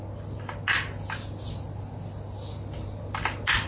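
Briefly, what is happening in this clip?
A few separate key presses on an HP GK100 mechanical keyboard: short, sharp clicks scattered irregularly.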